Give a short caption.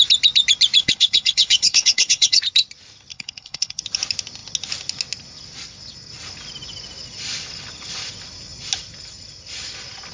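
Female Fischer's lovebird giving fast rattling chatter trills, the 'ngekek' of lovebird keepers.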